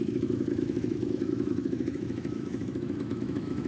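Quad bike (ATV) engine running steadily with a fast, even throb.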